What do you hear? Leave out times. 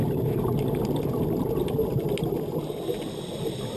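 Muffled underwater noise picked up by a camera submerged with scuba divers: a steady low haze of water sound with scattered small clicks.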